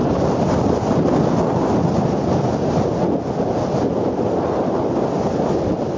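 Steady rumbling road and wind noise from a car driving along a street, with wind buffeting the microphone.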